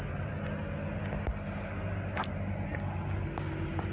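Lamborghini V12 engine idling with a steady low rumble. A single sharp knock about one and a half seconds in, then a few faint clicks.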